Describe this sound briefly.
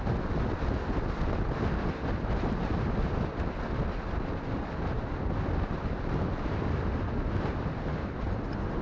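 Wind buffeting the built-in microphone of a moving action camera, mixed with road and vehicle noise.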